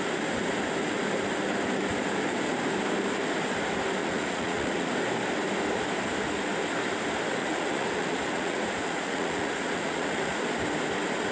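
Steady rushing background noise with a faint, even hum, unchanging throughout and with no distinct tool knocks standing out.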